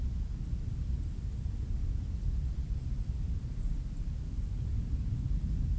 At the entrance to Grass Lake Sanctuary there is a large rock with the street address inscribed on it. These are sounds heard while sitting beside the rock. Birds, bugs and the occasional passing car.
WLD, phonography, Grass Lake Sanctuary